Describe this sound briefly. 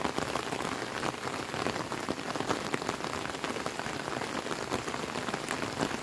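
Steady rain falling, a dense, even hiss of countless small drop hits that keeps on without letting up.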